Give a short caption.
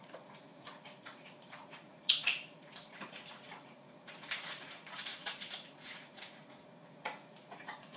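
An English bulldog eating from a hand-held stainless steel bowl: the metal bowl clinks and rattles in irregular clusters.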